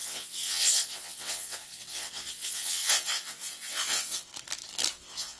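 Foil wrapper of a Topps baseball card pack being torn open and peeled back by hand: continuous crinkling and ripping, loudest about half a second in.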